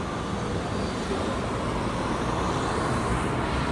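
Street traffic: a vehicle's low, steady rumble of engine and tyres, growing a little louder near the end as a pickup truck draws close.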